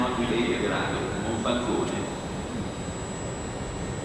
Cannaregio, Venice, Włochy - St.Lucia railway station (binaural)
Binaural recording from platform 11
OLYMPUS LS-100